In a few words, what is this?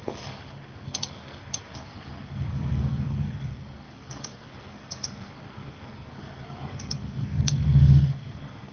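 clicking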